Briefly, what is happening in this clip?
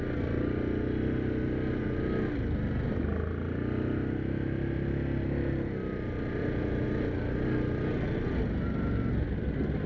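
ATV engine running steadily under way, its pitch drifting gently up and down with the throttle.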